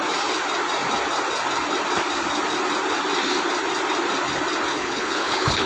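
Steady, even background hiss at a low level, with no distinct sound event: the recording's noise floor between spoken lines.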